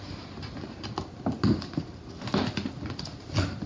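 Wrapping paper and tape on a present being picked at and pulled, giving a few short, sharp crackles spaced about a second apart.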